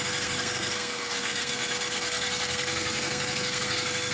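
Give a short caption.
Vacuum cleaner motor spinning up to a steady whine and powering a Lego two-cylinder overhead-valve vacuum engine.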